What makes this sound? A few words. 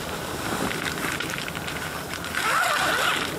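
zipper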